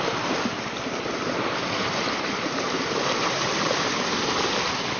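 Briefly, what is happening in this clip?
Water rushing and splashing along a sailing yacht's hull as it moves through the sea, with wind buffeting the microphone.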